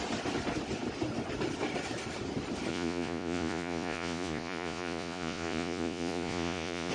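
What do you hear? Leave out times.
Moving train heard from an open coach doorway: a steady running rumble with the clickety-clack of wheels over rail joints.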